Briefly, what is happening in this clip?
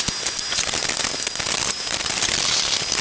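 Irregular light clicks, scrapes and small knocks of metal parts being handled as an ER20 collet holder is fitted to the milling machine's dividing head and the tap blank is set in the collet.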